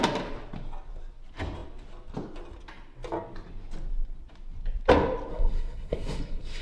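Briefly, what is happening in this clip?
Broom bristles sweeping debris across a concrete floor into a dustpan, with irregular scraping and the dustpan knocking and clattering.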